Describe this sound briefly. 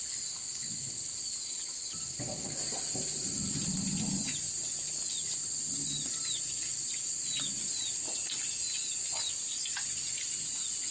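Steady high-pitched drone of insects, with scattered light clicks and a few short bird chirps.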